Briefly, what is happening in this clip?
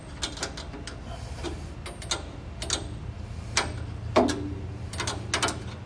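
Small wrench clicking against metal brake-line fittings and their bracket as they are tightened, in irregular sharp clicks with short pauses between them.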